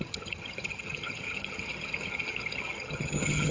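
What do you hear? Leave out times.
Scuba regulator breathing heard underwater.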